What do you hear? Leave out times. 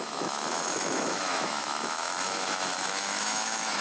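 Engine of a Twist 60 3D radio-controlled aerobatic model airplane running.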